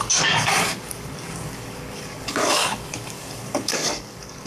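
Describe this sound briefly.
Metal ladle stirring rice and masala in an aluminium pressure cooker, scraping against the pot in about five short strokes.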